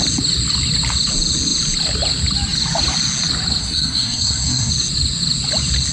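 Insects chirring steadily in a high, even drone, with a second insect call switching on and off about every second and a half, over a faint low rumble.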